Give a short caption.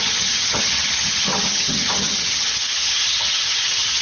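Chunks of meat sizzling loudly in a frying pan on a wood stove.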